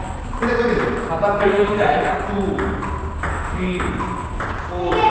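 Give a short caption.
Table tennis balls in rallies at two tables, clicking quickly and irregularly off the paddles and table tops.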